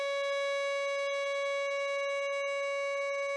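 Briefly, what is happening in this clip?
Civil defense warning siren winding up.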